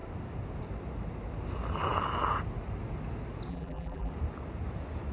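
A person slurping instant cup noodles: one short, noisy slurp about two seconds in, over a steady low outdoor rumble.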